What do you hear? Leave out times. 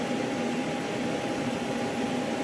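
Steady whine and rumble of aircraft turbine engines on a flight line, with a high tone held throughout.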